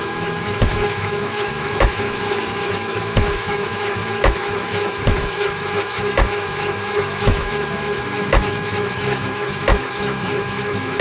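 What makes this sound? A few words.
electric motor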